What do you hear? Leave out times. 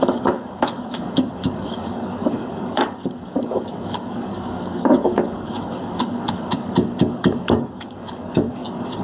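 Pestle pounding and grinding fresh mint leaves in a stone mortar: irregular knocks and clacks, sometimes several in quick succession, with the loudest strikes scattered through.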